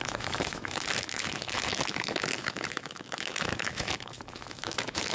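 Clear plastic bag of wax melts crinkling as it is handled, in bursts of crackling with a quieter stretch in the middle.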